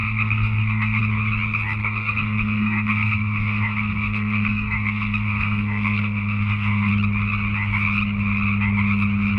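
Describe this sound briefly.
A dense night chorus of Pacific tree frogs (Pacific chorus frogs), many calling at once in a continuous overlapping croaking, with a steady low hum underneath.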